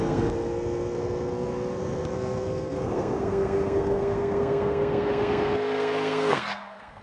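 2009 Audi R8's V8 engine accelerating hard at full throttle, its steady note climbing slowly in pitch, with a brief change in the note about three seconds in. The engine sound cuts off suddenly near the end.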